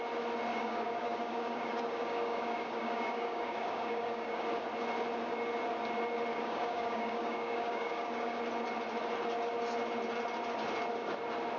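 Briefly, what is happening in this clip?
Steady mechanical drone holding several fixed tones, unchanging in pitch and level, in a railway bogie-exchange shed.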